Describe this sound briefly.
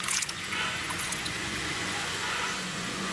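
Water splashing and trickling as cubes of elephant yam are handled in a water-filled clay pot.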